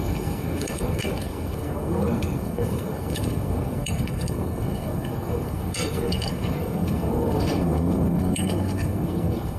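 Light clinks of cutlery on dishes, a scattering of short, sharp ticks a second or so apart.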